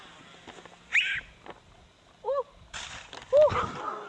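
Short wordless vocal cries, each rising then falling in pitch: a high one about a second in and two lower ones near the middle and end, with a brief rush of noise around three seconds in.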